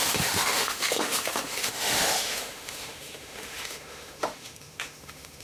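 Rustling through leaves and undergrowth with scattered crackles and footsteps for about two and a half seconds, then near silence broken by two faint clicks.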